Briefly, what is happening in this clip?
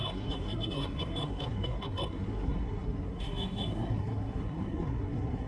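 Steady motorcycle engine and traffic rumble, with stuttering series of rapid horn toots.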